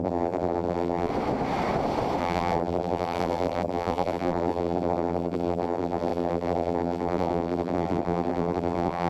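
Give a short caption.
Steady wind rush on the microphone of a GoPro mounted on a moving Honda CBR600RR sport bike: an even noise with no breaks or clear engine note.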